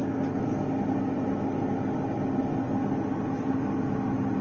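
Steady hum of a small electric fan, with a low even drone underneath.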